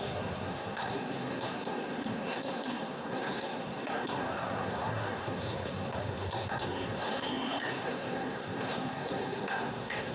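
Spatula stirring and scraping spiced mashed potato around a frying pan over a gas flame, with irregular scrapes and taps against the pan. Under it the pan sizzles steadily as the potato fries.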